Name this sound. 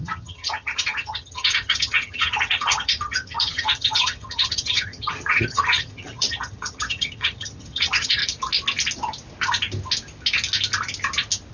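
oil dripping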